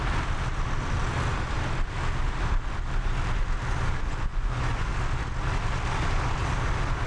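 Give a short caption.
Vintage tractor engines running steadily under ploughing load, with a deep, continuous low rumble.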